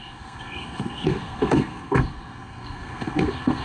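Chevy Volt's front door being tried: a series of sharp clicks and knocks from the handle and latch, in two groups of three. The door won't open because the crash-damaged front fender, pushed back, pinches it.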